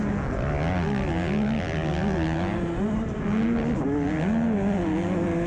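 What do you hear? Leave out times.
Several MX2 motocross bikes racing, their engines rising and falling in pitch as the riders open and close the throttle.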